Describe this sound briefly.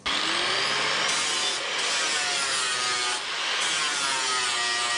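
MIG welder stitch-welding sheet steel.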